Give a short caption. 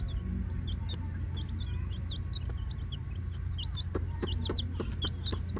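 A group of young chicks peeping continuously.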